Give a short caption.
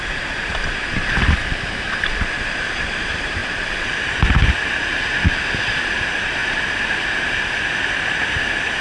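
River water running over a shallow rocky riffle, a steady rushing wash, broken by a few short thumps and splashes.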